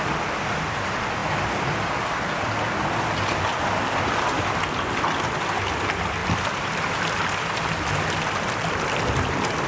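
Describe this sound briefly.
Water splashing and churning in concrete koi tanks, a steady rain-like hiss, with small splashes from densely crowded koi at the surface.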